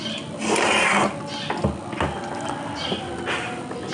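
Handling clatter of a CRT television's circuit board and plastic chassis being worked loose: scattered clicks and knocks, a short scraping rustle about a second in, and a louder knock near the end.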